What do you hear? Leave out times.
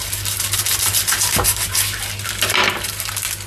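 Kitchen prep sounds: scattered clinks and knocks of utensils and dishes over a steady low hum.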